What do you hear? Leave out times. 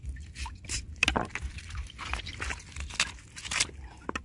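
Knife cutting and hands working raw alligator hide and meat: scattered short clicks, scrapes and wet handling noises.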